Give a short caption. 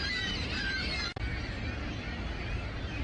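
A colony of gulls calling all at once, many overlapping squawks and cries.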